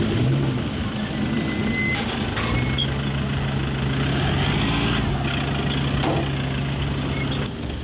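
Engines of lifted 4x4 pickup trucks running low and steady as they crawl over a rocky track, with a couple of knocks.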